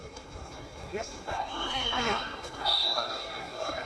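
Raised voices shouting from around the mat, then a short, sharp referee's whistle blast about three seconds in that restarts the wrestling bout.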